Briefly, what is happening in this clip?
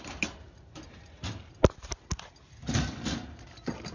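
Wire bird travel cage rattling and clicking as a macaw is handled into it.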